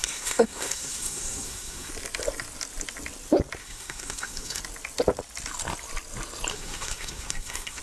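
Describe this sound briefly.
Close-miked wet eating sounds from a chunk of frozen cola slush ice: slurping, sucking and crunching of the slushy ice.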